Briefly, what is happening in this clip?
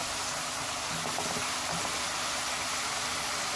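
Onion, garlic and tomato masala sizzling in oil in a pan while a spatula stirs it, with scattered short scrapes and taps against the pan. The masala is being fried down with small additions of water so it doesn't stick or burn.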